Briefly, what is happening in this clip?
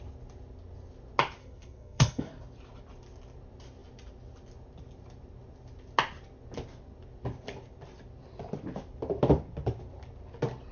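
Trading card packs and cards handled on a tabletop.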